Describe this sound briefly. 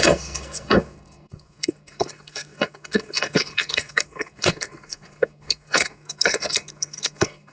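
Hands handling a plastic appliance housing and threading a thin sensor cable through it: scattered light clicks, taps and rustles.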